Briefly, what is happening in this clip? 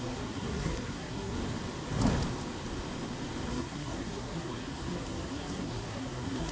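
Onboard running sound of a Nissan Diesel KC-UA460HSN city bus: its diesel engine and drivetrain run steadily.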